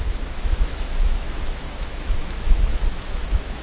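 A computer mouse clicking several times, faintly, between about one and three seconds in, over a low steady hum.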